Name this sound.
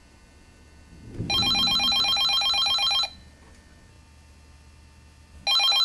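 telephone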